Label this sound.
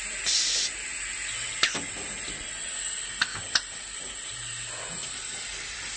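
pneumatic vacuum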